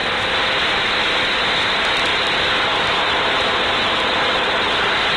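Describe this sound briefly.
Drilling rig floor machinery running loud and steady: the rig's engines and hoisting equipment.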